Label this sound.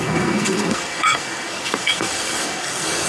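handling noise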